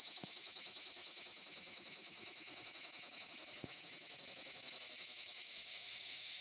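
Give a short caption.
Cicada (Lyristes plebejus) singing.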